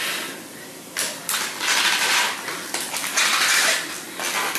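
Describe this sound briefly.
Aluminium forearm crutch tips and braced feet knocking and scuffing on a hardwood floor in an uneven rhythm of clicks and scrapes, as a person in full hip-knee-ankle-foot braces drags herself forward step by step.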